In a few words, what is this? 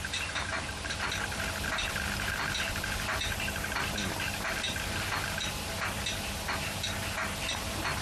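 ticking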